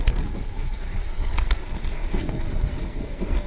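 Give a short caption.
Wind buffeting the microphone as a low, steady rumble, with irregular clicks and rattles from a bicycle riding over a rough path.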